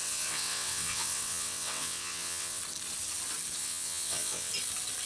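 Chicken thigh steaks sizzling steadily on a hot charcoal grill grate, with a few light clicks of metal tongs against the grate as the steaks are turned.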